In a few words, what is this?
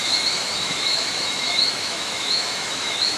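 insects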